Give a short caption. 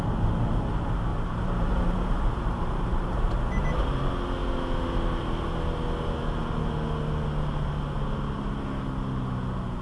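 Car interior road and engine noise picked up by a dash camera.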